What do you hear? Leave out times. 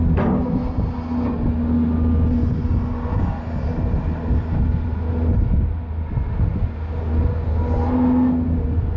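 Volvo EC210BLC excavator's diesel engine running steadily under load as the hydraulic arm and toothed bucket dig into the soil.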